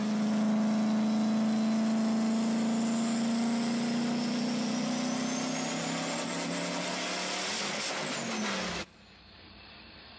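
Diesel pickup truck engine held at full throttle, pouring black smoke, with a high whine climbing steadily in pitch. Near the end the pitch falls and the sound cuts off abruptly, leaving a much quieter steady rumble.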